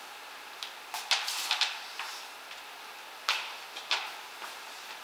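Scattered short knocks and light thuds of feet stepping back into lunges on a gym floor and wooden lifting platform, over a steady room hiss.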